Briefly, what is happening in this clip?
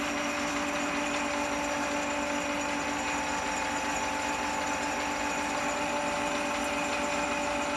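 An old Holbrook metal lathe running at a steady pitch, with a constant hum, while its tool takes a turning cut along a cold-rolled steel shaft.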